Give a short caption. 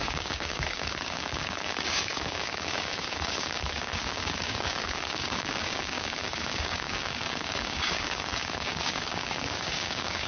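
Steady rain falling on open ground, dotted with short clicks and knocks from a shovel working wet dirt and a metal wheelbarrow.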